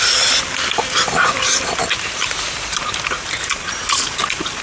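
People eating with their fingers: lip smacking and chewing, heard as a run of short, irregular clicks.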